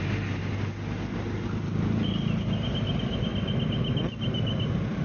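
A motor vehicle engine running steadily, the hum growing a little louder about one and a half seconds in. Over it, a rapid run of high, evenly repeated chirps starts about one and a half seconds in and lasts nearly three seconds.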